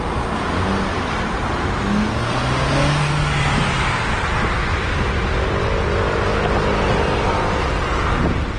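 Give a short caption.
Wind rushing and buffeting over the microphone of a rider moving along a road, mixed with the engines and tyres of nearby car traffic.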